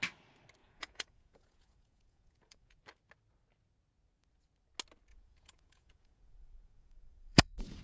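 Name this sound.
rifle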